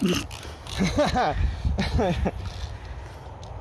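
A man's voice in short wordless bursts, like laughter or vocalising, three times in the first two and a half seconds, then only a low steady rumble.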